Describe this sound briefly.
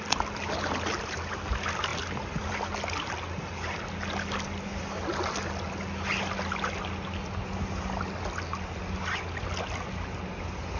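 River water running steadily over a shallow tailwater, with a low steady hum underneath and a few faint clicks.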